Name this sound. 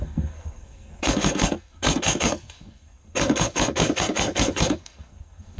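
airsoft gun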